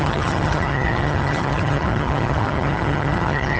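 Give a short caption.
Steady ambience on a fishing boat on a lake: an even low rumble and hiss of water and wind.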